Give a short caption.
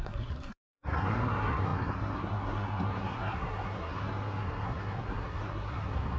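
Road traffic noise at a busy intersection, passing cars with engine and tyre sound, mixed with wind on the microphone.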